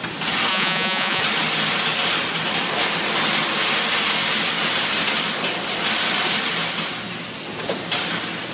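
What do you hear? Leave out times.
A metal tray carrying a furnace temperature-profiling system's thermal barrier is dragged out of a hot rotary hearth furnace with a hooked rod.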